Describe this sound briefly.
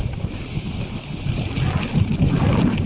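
Wind buffeting the microphone on a ship's open deck at sea: an uneven low rumble that swells and dips in gusts.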